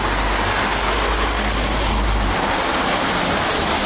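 Wind blowing across the microphone: a steady rushing hiss, with a low buffeting rumble that drops away about two and a half seconds in.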